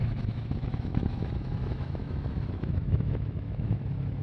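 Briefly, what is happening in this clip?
Kawasaki ER-6n's 649 cc parallel-twin engine running under way, heard from the rider's seat. Its note rises and falls with the throttle through a series of bends.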